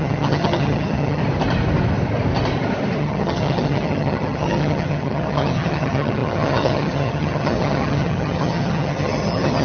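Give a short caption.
Train cars rolling past close by, wheels clicking steadily over the rail joints.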